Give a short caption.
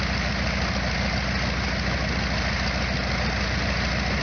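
North American T-6 Texan's nine-cylinder radial engine idling with the propeller turning as the plane taxis in and parks.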